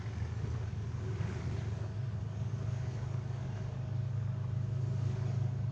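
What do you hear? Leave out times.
Steady low engine drone of a vehicle driving, with the even hiss of tyres on a wet road.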